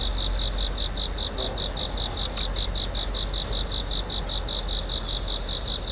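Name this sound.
cricket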